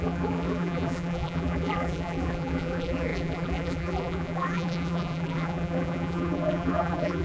neoscenes: Farmers Market ice cream